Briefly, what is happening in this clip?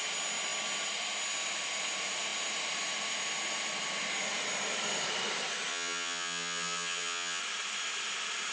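Model jet turbine engine starting.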